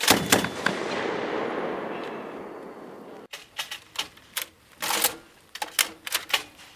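Mark 19 40mm grenade machine gun firing. Two heavy shots about half a second in are followed by a long rolling echo that fades over about three seconds. Then comes a string of sharper reports, irregularly spaced a few tenths of a second apart.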